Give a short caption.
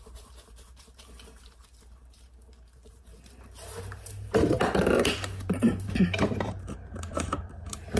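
Spice shakers handled over a salad.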